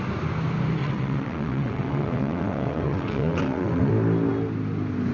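Diesel engine of a tour coach pulling away at low speed, passing close by. The engine note climbs from about one and a half seconds in as it gathers pace.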